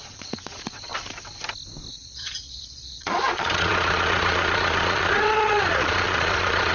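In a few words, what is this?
tractor engine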